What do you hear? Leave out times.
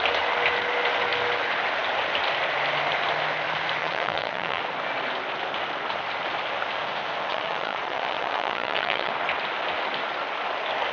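Steady rain falling: an even hiss with scattered small drips.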